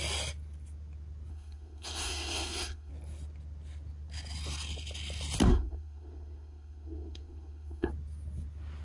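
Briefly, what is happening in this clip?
Wooden strap cutter drawn along a leather strip, its blade slicing it lengthwise in three scraping pulls. Clicks and knocks from setting and handling the tool come before the pulls, and a sharp knock ends the last one.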